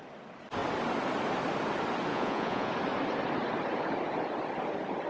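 Steady rushing of a fast-flowing, rain-swollen river. It starts abruptly and loud about half a second in after fainter rushing, and cuts off just before the end.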